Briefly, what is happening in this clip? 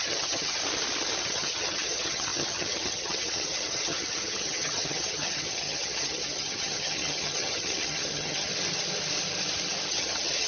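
Maize crushing machine running steadily, grinding maize into meal for chicken feed.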